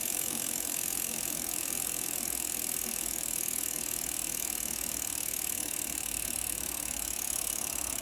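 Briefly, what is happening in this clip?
Shimano Deore XT FH-M8010 rear freehub clicking as the wheel spins freely: a fast, even buzz of pawl clicks.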